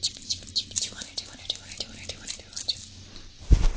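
Soft strokes of a fluffy brush across the microphone, quick and even at about five a second. A sudden loud rustling rush follows near the end.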